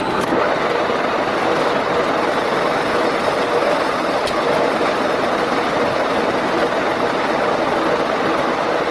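Metal lathe running steadily with its cutting tool taking a cut on a spinning metal workpiece, a continuous machining hiss over the hum of the spindle drive.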